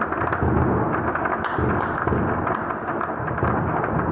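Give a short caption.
Sustained gunfire during armed clashes.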